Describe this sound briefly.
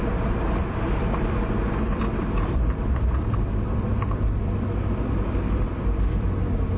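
Car engine and tyre-road noise heard from inside the cabin, a loud low drone. It eases off and picks up again a couple of times as the car slows off the circuit.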